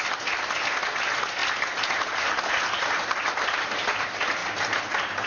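Audience applauding: a dense, steady patter of many hands clapping that dies away quickly at the end.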